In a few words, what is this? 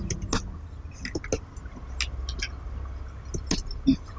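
small objects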